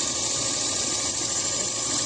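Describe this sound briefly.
Pet-food pellet extruder running steadily: a constant machine hum with a strong even hiss over it.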